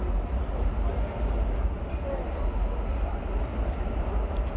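Steady low rumble of a Sydney light-rail tram (Alstom Citadis) running past at street level, with voices of passers-by.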